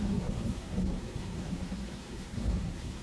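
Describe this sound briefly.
Ocean surf breaking around a kayak.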